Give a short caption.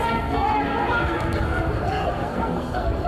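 Indistinct talk from people nearby, several voices overlapping.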